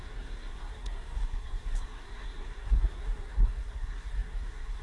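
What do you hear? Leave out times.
Wind rumbling and buffeting on the microphone.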